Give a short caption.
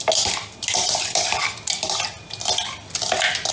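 A hand mixing marinated fish pieces in a bowl.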